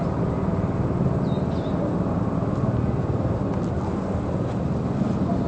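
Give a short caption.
Crickets chirring.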